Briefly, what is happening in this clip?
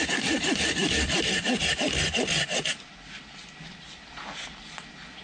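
Hand saw cutting through a plum-wood branch with quick back-and-forth strokes, in two spells.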